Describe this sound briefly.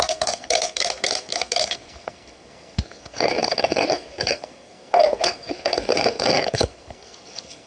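Long fingernails tapping rapidly on a green plastic cosmetic toner bottle, in quick runs of clicks with short pauses between them, each run carrying the bottle's hollow ring.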